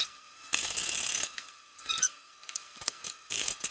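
Hand-pumped 50-ton hydraulic shop press at work pressing a bearing onto a differential, with metal parts handled: scattered sharp metal clicks and two short noisy bursts, one about three-quarters of a second in and one near the end.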